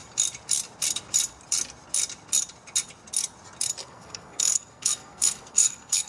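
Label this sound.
ratchet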